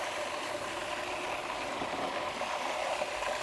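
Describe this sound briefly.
Electric food processor running steadily on its last spin, its blade churning carrot soup with garlic and ginger into a smooth purée.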